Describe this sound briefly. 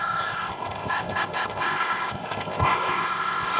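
Football crowd in the stands shouting and cheering, with a fan's horn blowing three long, steady blasts over it.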